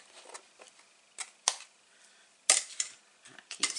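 A few short, sharp scissor snips spaced out, the loudest a little past the middle, as a small piece is trimmed off a papercraft envelope.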